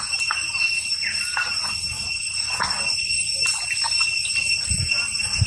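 A steady, high-pitched drone of insects with even overtones, over light splashing as a baby macaque paddles in pond water; a sharp click stands out about two and a half seconds in.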